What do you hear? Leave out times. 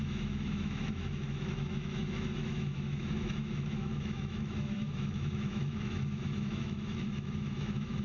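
Motorcycle engine running steadily at highway cruising speed, heard from the bike itself, over a constant rush of road and wind noise.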